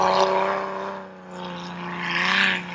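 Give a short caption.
Jeep engine revving up and easing off as the Jeep churns through deep snow, its tyres throwing snow.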